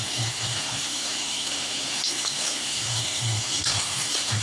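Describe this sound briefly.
Small parts of a Sovol SV-07 Plus 3D printer's bed assembly clicking and tapping as it is worked by hand, with the bed springs being swapped for fixed spacers, over a steady hiss.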